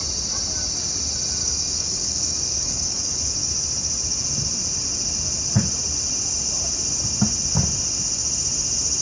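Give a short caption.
Insects singing.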